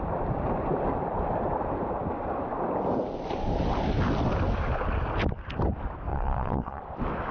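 Wind buffeting the microphone over the rush of rough, choppy sea splashing against a Hobie Tandem Island sail kayak's hull. About two and a half seconds in, a wave surges over the low-mounted camera with a fizzing splash, followed by a few sharp knocks.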